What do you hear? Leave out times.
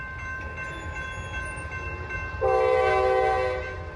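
Nathan K5LA five-chime air horn on a Norfolk Southern EMD SD60E locomotive sounding the grade-crossing signal: two long blasts.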